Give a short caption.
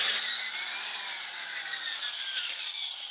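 Hand-held power drill turning a long auger bit into rock.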